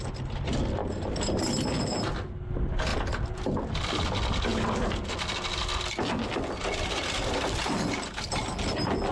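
Steel tie-down chain clanking and rattling as it is pulled free and gathered up by hand, with links knocking against a wooden trailer deck, in a string of sharp irregular clinks.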